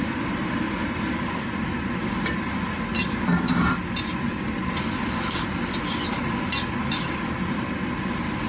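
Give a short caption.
Vegetables cooking in a wok over a gas burner: a steady hiss and rumble throughout.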